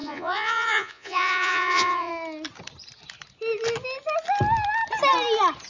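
Children's voices singing long, drawn-out held notes one after another, each about a second long, with a short low thump about four and a half seconds in.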